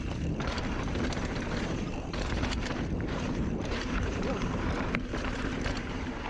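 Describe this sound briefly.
Riding noise from a Trek Trance full-suspension mountain bike descending rocky dirt singletrack: wind rushing over the chest-mounted camera, tyres rolling over dirt and rock, and frequent clicks and knocks from the bike.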